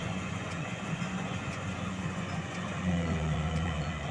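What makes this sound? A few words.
combine harvester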